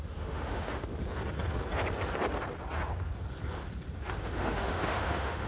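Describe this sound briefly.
Wind buffeting the microphone of a skier moving at speed, a heavy low rumble throughout.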